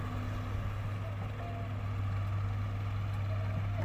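Diesel engines running with a steady low drone: a Hitachi EX100 wheeled excavator working its boom down into a soil heap, with a tractor standing beside it.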